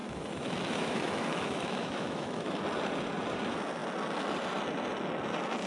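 Handheld propane torch burning with a steady rushing hiss, its flame played on a frozen outdoor spigot's threads to thaw the ice.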